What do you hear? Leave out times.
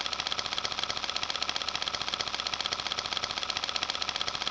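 Cine film projector running: a steady, rapid mechanical clatter of the film being pulled through the gate, unbroken throughout.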